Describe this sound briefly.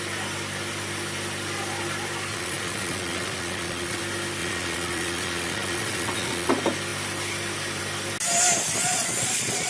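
Electric power tool running steadily on wood, with a few sharp knocks along the way.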